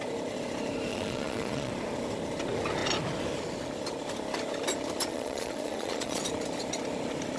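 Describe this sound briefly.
Scattered clicks and knocks of metal drill-press parts being handled and fitted together.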